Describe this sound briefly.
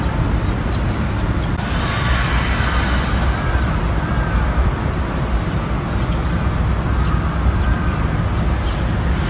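Outdoor city ambience.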